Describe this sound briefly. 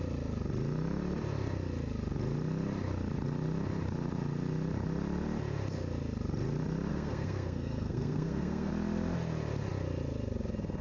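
Flathead Briggs & Stratton 5 hp single-cylinder engine running and hunting.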